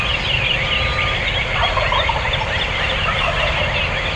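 Wild turkey gobbling, a rapid rattling call about one and a half seconds in, with another gobble starting right at the end, over a dawn chorus of songbirds giving quick repeated chirping notes.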